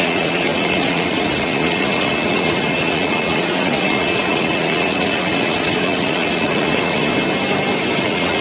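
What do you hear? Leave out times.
AOKE DCZ70 flatbed cutting plotter running while it V-groove cuts grey board.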